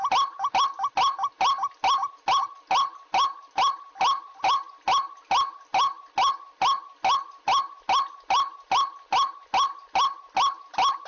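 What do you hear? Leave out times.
White-breasted waterhen calls played as a bird lure.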